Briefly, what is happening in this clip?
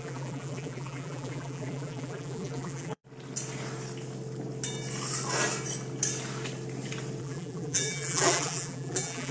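Metal spatula stirring simmering potato curry in a metal kadai, with intermittent scrapes and clinks against the pan over a steady low hum.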